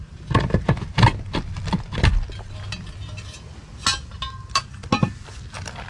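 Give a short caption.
Sheet-metal cover and pull-out of an outdoor AC disconnect box being handled: a string of sharp metallic clicks and clinks.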